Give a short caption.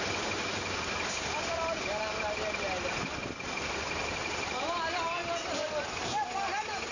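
Minibus engine running at low revs while the bus creeps forward, with a steady high whine over it. Voices of onlookers call out over the engine.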